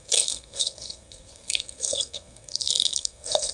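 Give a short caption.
Hands kneading and squeezing slime mixed with small foam beads: a run of sharp clicks and crackly pops as the slime is pressed and pulled.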